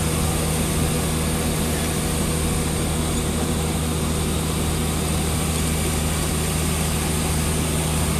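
Small motorcycle engine idling steadily with an even, unchanging hum. About eight seconds in, the sound cuts off abruptly and comes back as a louder, rougher low rumble.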